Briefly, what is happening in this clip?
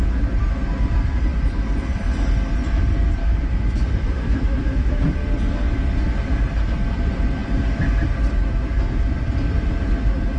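Creality K1C 3D printer running a fast print: a steady low rumble of the moving print head, with several steady whining tones over it and a few light clicks.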